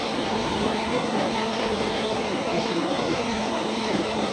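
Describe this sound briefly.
Indian Railways passenger coaches rolling past during departure: a steady rush of wheels on the rails, with a constant low hum underneath.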